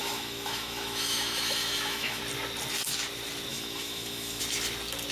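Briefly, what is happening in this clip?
Brake master cylinder for a 2004 Ford F-150 being bench-bled by hand, its piston stroked with a screwdriver while fingertips cover the outlet ports.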